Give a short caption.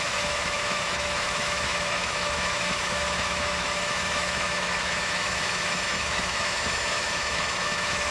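Film projector running steadily: the even whir and fast, regular clatter of its film-advance mechanism.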